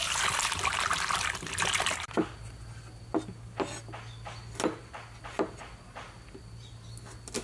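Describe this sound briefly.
Kitchen preparation sounds: scattered small knocks and handling as fresh herbs are stripped and sorted.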